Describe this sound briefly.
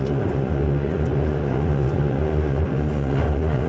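Keihan 8000 series electric train heard from inside the passenger car, running through a tunnel: a steady low rumble and hum of wheels and running gear, with scattered faint clicks.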